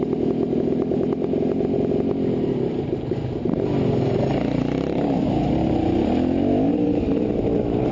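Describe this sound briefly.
Off-road dirt bike engine running hard, its pitch rising and falling as the throttle is opened and closed, heard from the rider's helmet.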